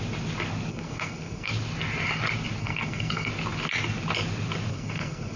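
Close-up chewing of a crispy Stuffed Cheez-It pizza piece: irregular crunches and wet mouth clicks, the loudest crunch about four seconds in.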